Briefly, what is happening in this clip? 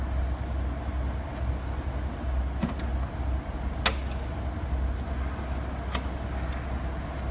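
Scattered sharp clicks and knocks from LED display cabinets being handled, their locks and frames clicking, over a steady low hum.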